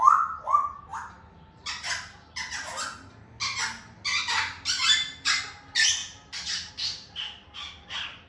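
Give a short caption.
African grey parrot calling: a few bending whistles.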